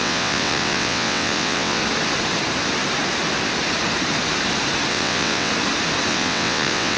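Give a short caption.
Brooks Falls, a river waterfall, rushing steadily: an even, unbroken hiss of water pouring over the lip.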